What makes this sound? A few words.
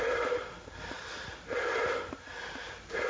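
breathing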